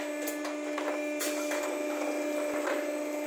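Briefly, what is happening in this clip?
Book casing-in machine running with a steady hum, with a few sharp clicks and knocks as the book block and hard cover are handled and fed into it.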